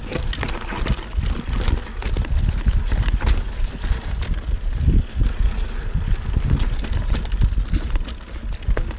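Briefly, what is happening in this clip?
Yeti SB6c mountain bike riding down a rocky dirt singletrack.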